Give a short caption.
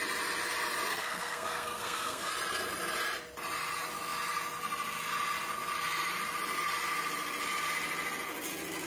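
Wood lathe spinning a blank while a turning gouge cuts into it: a steady motor hum under the scraping hiss of the cut. The sound breaks off and resumes a few times.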